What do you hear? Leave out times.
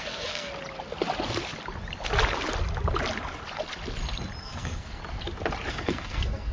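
Kayak on the water: irregular splashing and sloshing around the hull, with scattered knocks and rustles.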